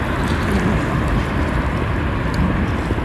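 Wind rumbling on the microphone: a steady low rumble, with a few faint ticks over it.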